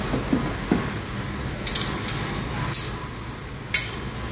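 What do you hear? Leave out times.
Scattered metallic clicks and clinks of a screwdriver working the small screws on the sheet-metal cover of a Bizhub 368e laser unit.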